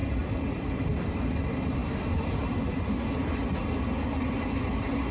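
Steady rumble of an old-style passenger coach rolling along the track, heard from inside the car.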